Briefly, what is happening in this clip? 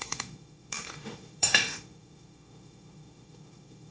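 Crinkling and rustling of stiff, starched satin flower petals handled and pressed together by hand.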